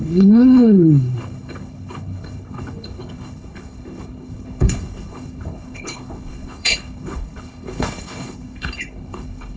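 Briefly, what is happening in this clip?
A person chewing and crunching shredded mango, with scattered sharp clicks from a fork on a plate.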